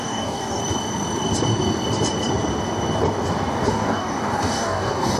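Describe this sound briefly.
CAF Urbos nine-section tram moving off and running past, with a steady high whine and a rumble that grows louder as it gathers speed. Many short clicks of the wheels over the rails follow.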